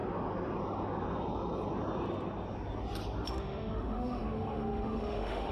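Steady hum of running workshop machinery, with a few sharp metal clicks about three seconds in as steel pieces are handled on a galvanized steel table.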